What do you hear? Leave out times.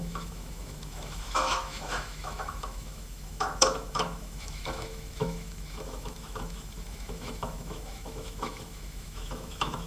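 Small metal clicks, taps and scrapes of parts being handled while the oil pump is fitted into the open crankcase of a 1944 Briggs & Stratton Model B engine.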